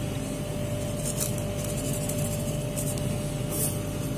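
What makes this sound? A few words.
sesame seeds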